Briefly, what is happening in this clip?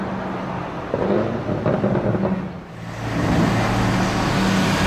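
Lamborghini Urus twin-turbo V8 engines pulling away in several short cut-together passes, revs rising again and again through upshifts.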